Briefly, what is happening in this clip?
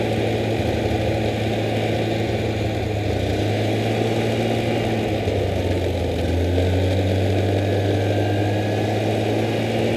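Snowmobile engine running under way through snow, its pitch rising and falling with the throttle.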